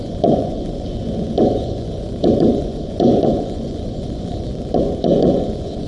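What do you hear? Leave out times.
Stylus tapping on an interactive whiteboard's screen during handwriting: about a dozen faint, irregular taps, some in quick pairs, over a low background hum.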